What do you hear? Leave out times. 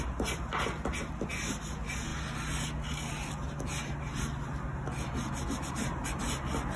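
Wax crayon rubbing back and forth on paper as a large area is coloured in: a faint, steady scratchy texture of quick strokes.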